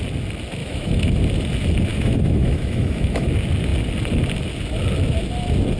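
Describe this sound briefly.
Mountain bike rolling along a dirt track.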